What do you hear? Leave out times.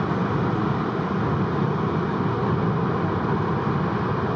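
Heavy breaking surf from giant waves: a loud, steady roar with no pauses.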